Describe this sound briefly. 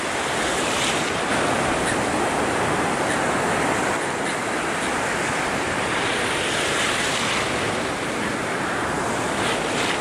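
Surf rushing and washing around in the shallows, with a few louder swells as waves break, and wind buffeting the microphone.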